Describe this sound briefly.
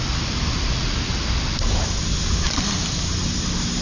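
Steady low outdoor rumble of wind on the microphone, with a few short, sharp clicks from the rod and reel being handled.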